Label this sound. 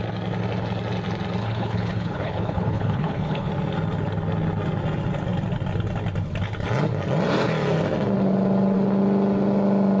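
car engine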